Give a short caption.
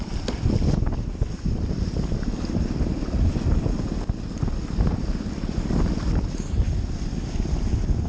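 Wind buffeting the microphone in gusts, with water rushing along the hulls of a Hobie 20 catamaran under sail.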